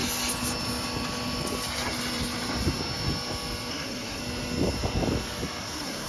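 Electric pressure washer running, a steady motor hum and whine under the hiss of the water jet, rinsing degreaser off the inside of the cab. The low hum cuts out about two-thirds of the way through, with a few dull thumps just after.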